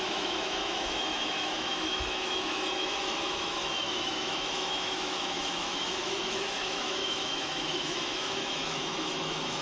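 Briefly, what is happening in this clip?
iRobot Roomba i6 robot vacuum running its cleaning cycle: a steady motor hiss with a high, even whine over it.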